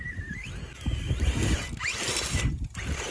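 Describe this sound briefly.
Wind buffeting the microphone, a gusting rumble that rises and falls and drops away briefly a few times.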